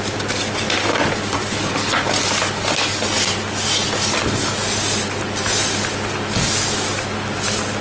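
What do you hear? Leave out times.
A sheet of paper being folded and creased by hand on a desk.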